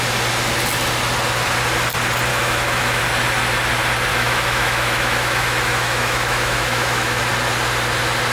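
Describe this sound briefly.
Steady fan-like hum and hiss of room background noise.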